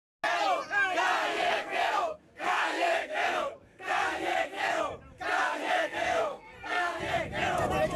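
A crowd of men shouting and chanting together in celebration, in repeated loud bursts about one every second, starting abruptly just under half a second in after silence.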